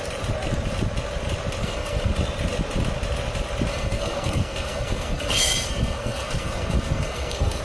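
Steady low rumble with a constant mid-pitched hum, with a brief hiss about five and a half seconds in and a short high tone near the end.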